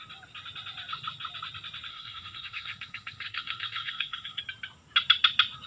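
Small animals calling in fast pulsed trills, a rapid run of repeated notes that goes on for several seconds, pauses briefly, then comes back louder for a moment about four and a half seconds in.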